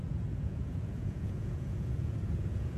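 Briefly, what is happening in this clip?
Steady low rumble of street traffic.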